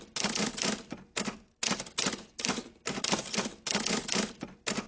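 Rapid typewriter-like clacks of keys being struck, about five a second in uneven runs broken by short pauses.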